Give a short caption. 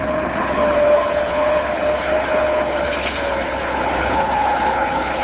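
Caterpillar D8 crawler dozer running under load as it tracks along dragging a crushed pickup truck caught on its rear ripper. Clanking tracks and scraping sheet metal, with a wavering high squeal and scattered sharp knocks.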